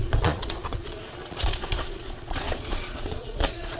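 Baseball trading cards and packs being handled and flipped through: an irregular series of sharp clicks, snaps and rustles.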